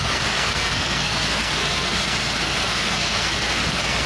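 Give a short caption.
New Holland 8060 combine harvester running, its engine and machinery giving a steady drone under a constant hissing rush, with no change in pace.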